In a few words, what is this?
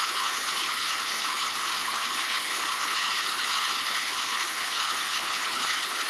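RC car motor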